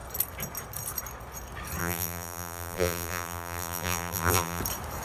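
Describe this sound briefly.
A husky and a Rottweiler at rough play, with short dog vocal sounds and scuffling scattered through.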